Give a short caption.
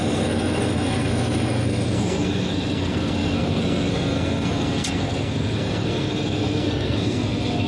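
Semi truck's diesel engine and road noise heard inside the cab while driving, running steadily.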